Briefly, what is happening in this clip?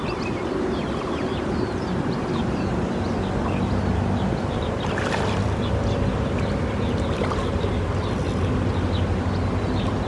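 A hooked cichlid splashing and thrashing at the water's surface several times as it is played in on rod and line.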